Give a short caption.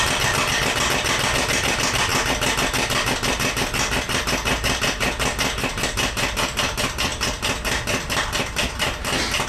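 3D-printed compressed-air engine running down.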